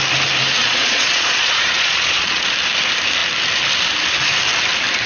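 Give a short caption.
Model Hudson steam locomotive and a string of passenger cars rolling past on the track, wheels clattering with many fine clicks over a steady rolling noise.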